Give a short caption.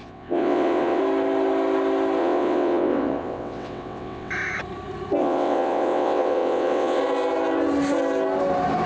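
Air horn of a CSX Tier 4 GEVO (GE ET44AH) freight locomotive sounding long blasts as it approaches.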